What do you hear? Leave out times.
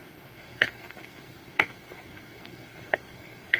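Mandau (Dayak machete) with a tempilan blade chopping into a piece of wood in a test of the blade.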